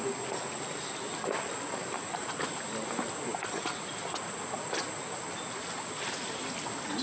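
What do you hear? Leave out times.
Steady high-pitched insect drone, with scattered short clicks and small water splashes from a macaque wading and swimming through a shallow pool.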